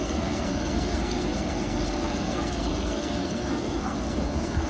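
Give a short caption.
Insects in meadow grass chirring in a steady, high-pitched continuous band, over a low rumble.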